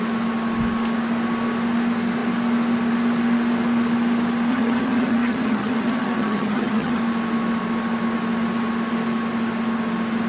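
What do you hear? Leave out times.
Steady electrical hum of a Lincoln Square Wave TIG 200 during TIG welding, with a few faint sharp clicks.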